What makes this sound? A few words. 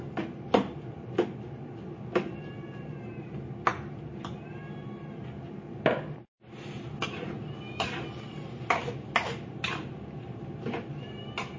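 spatula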